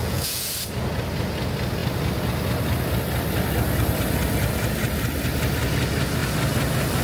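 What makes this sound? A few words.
diesel locomotive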